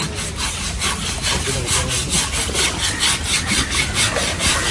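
Coconut husk scrubbed hard back and forth over a wet elephant's hide, a rough scratchy rasping in quick, regular strokes, several a second.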